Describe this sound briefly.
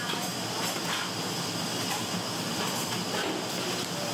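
Busy kitchen noise of a breakfast shop: a steady machine hum with scattered clicks and clatter, and faint voices in the background.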